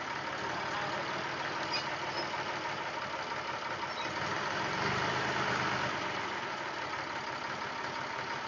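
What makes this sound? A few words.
tractor engine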